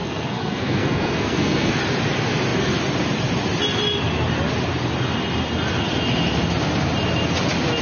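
Heavy road traffic of buses and cars passing close by: a steady, dense rumble, with a faint high-pitched squeal coming in about three and a half seconds in.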